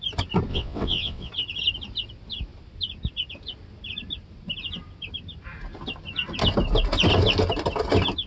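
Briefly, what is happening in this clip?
Two-week-old baby chicks peeping continuously, many short high chirps overlapping. There are a few louder bursts of rustling.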